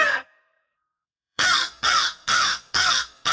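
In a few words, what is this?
crow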